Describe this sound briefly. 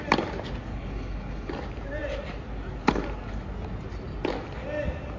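Tennis ball struck back and forth on a clay court in a practice rally.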